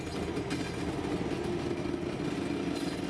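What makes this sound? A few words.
diesel locomotive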